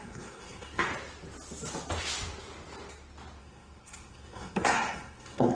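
Scissors cutting cotton string from a spool, with light handling clicks and rustles. The loudest is a sharp click about four and a half seconds in, followed shortly by a duller knock.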